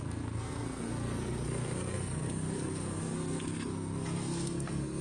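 Steady low engine hum, as of a motor vehicle running close by, with a few sharp clicks near the end as a hard-shell drone case is handled.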